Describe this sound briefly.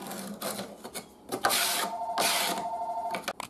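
Light clicks and handling knocks.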